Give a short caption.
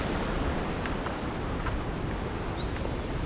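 Strong storm wind blowing steadily, rumbling on the microphone.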